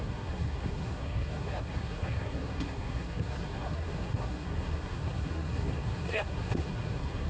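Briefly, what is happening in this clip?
Outdoor soccer pickup game: faint distant shouts of players over a steady low rumble, with a few sharp thuds of a soccer ball being kicked.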